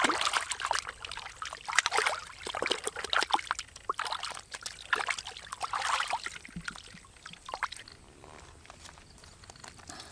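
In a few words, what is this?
water splashing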